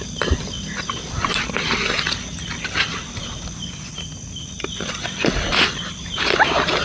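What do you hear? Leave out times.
Rustling and scattered light clicks from a backpack being handled on dry leaf litter.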